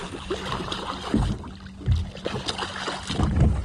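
A hooked striped bass thrashing and splashing at the water's surface beside a boat as it is reeled in. Irregular slaps and knocks of water, loudest about one and a half seconds in and again near the end, over a faint steady low hum.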